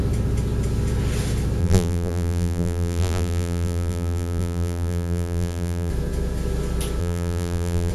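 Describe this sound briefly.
Steady low mechanical hum of the boat's running machinery, heard inside the cabin, with a few sharp clicks.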